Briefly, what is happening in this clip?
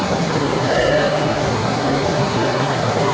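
Steady cabin noise of a Boeing 747-8I on final approach with flaps extended: airflow and engine noise heard from a window seat behind the wing.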